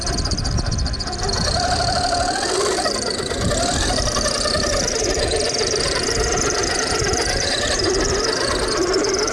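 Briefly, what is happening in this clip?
Scale RC rock crawler's electric motor and drivetrain whining as it climbs over boulders, with tyres scrabbling on rock.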